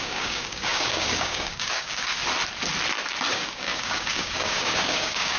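Plastic bubble wrap crinkling and rustling as hands pull it apart to unwrap a package, a dense run of small crackles.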